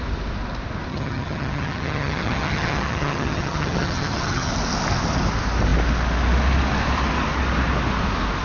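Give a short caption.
City street traffic: cars and a light truck driving past close by. Their engine and tyre noise swells and fades over a steady low rumble.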